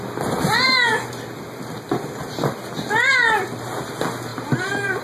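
Domestic cat meowing three times, short meows that rise and fall in pitch, the second the loudest and the last fainter.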